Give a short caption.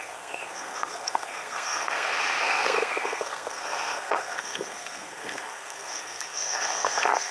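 Scattered knocks and light water splashes from handling a caught bass and tackle aboard a small fishing boat on calm water.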